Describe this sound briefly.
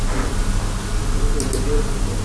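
Computer mouse button clicks.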